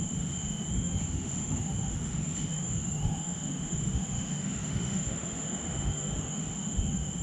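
Crickets trilling steadily, a continuous high-pitched chirr, over a low uneven rumble on the microphone.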